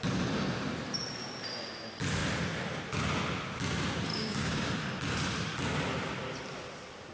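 A basketball bounced on a wooden gym floor about seven times at an uneven pace, each bounce echoing through a large hall: a player dribbling at the free-throw line before the shot.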